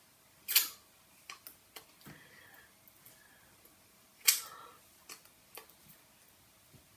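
A few small clicks and taps from a person signing in a quiet room, two sharper than the rest, about a second in and about four and a half seconds in, between fainter ticks.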